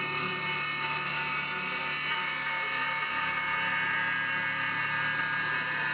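Loud, steady, harsh drone of many high held tones from the live stage performance.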